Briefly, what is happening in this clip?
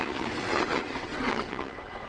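Dutch level-crossing bells ringing steadily while an NS double-deck electric passenger train rushes past.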